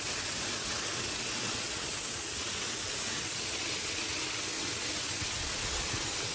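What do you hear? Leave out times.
Compressed-air gravity-feed paint spray gun hissing steadily while spraying a light ground coat.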